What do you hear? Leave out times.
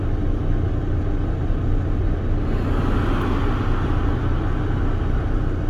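Car driving along a road: a steady low rumble of engine and tyre noise.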